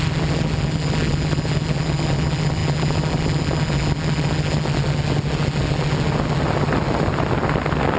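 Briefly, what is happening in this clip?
MikroKopter quadcopter's electric motors and propellers droning steadily, recorded from a GoPro on the craft itself.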